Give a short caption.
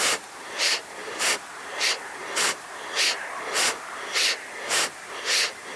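A woman's strong, quick breathing in a fast, even rhythm: she inhales on each twist to the left and exhales on each twist to the right, in a seated Kundalini spinal twist.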